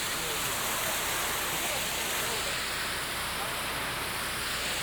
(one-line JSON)
{"title": "Altstadt, Bremen, Deutschland - bremen, domshof, fountain", "date": "2012-06-13 14:40:00", "description": "At the big city square domshof on a market day. The sound of the water spray of a modern fountain.\nsoundmap d - social ambiences and topographic field recordings", "latitude": "53.08", "longitude": "8.81", "altitude": "20", "timezone": "Europe/Berlin"}